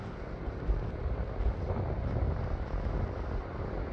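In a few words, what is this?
wind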